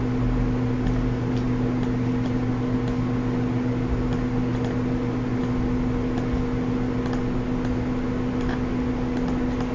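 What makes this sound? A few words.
computer mouse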